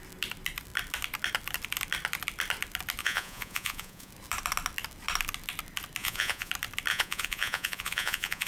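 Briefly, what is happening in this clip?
Keychron Q2 mechanical keyboard with steel plate, lubed SP-Star Magic Girl tactile switches and MT3 keycaps being typed on: steady runs of key clacks with short pauses.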